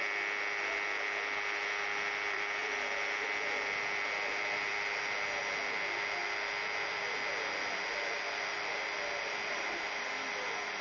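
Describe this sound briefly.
Vintage vinyl field recording of a steam-hauled passenger carriage's interior, with faint voices over background noise.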